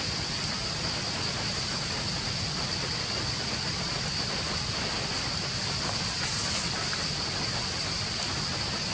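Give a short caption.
Steady, high-pitched buzz of a forest insect chorus, unbroken throughout, over a soft background hiss.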